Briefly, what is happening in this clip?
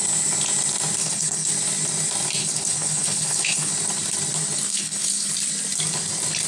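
Water running steadily into a bath, with many small splashes and drips as wet hands move through the water.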